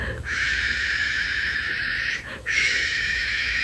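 A woman makes two long, soft breathy hisses with her mouth, a 'shhh' that imitates the wind whispering. There is a short break between them.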